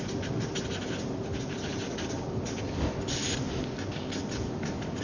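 Felt-tip marker pen writing on paper, faint: a run of short scratchy strokes as letters are written, with a longer, louder stroke a little after three seconds in.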